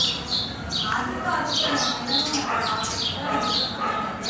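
A flock of house sparrows chirping, a steady run of short, falling chirps, about two or three a second.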